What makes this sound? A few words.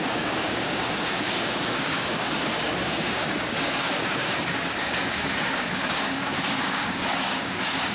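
freight train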